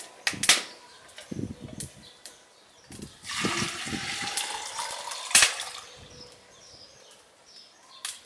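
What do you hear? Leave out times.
Wood fire crackling in an open metal grill, with sharp, irregular pops and cracks and metal clinks as a poker works the burning wood.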